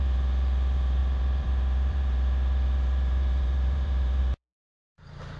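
Loud, steady drone of a construction machine's engine running close by, heavy in the bass and distorted. It cuts off abruptly about four and a half seconds in, and after a short silence a quieter engine idles.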